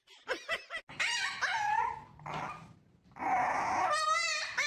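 A puppy crying: a run of loud, high-pitched whines and yelps starting about a second in, with a long cry that wavers quickly in pitch near the end.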